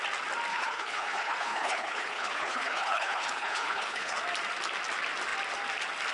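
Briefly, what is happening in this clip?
Theatre audience applauding steadily in a sustained ovation after a male dancer's ballet solo.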